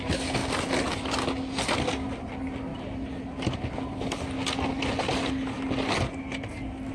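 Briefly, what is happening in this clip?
Carded Hot Wheels blister packs rustling and clacking against each other as a hand sorts through a box full of them, with many sharp clicks of plastic and cardboard. A steady low hum runs underneath.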